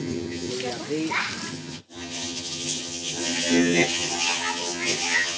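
Spring water running steadily at a small spring-fed pool, a constant hiss with people's voices over it about half a second in and again in the second half.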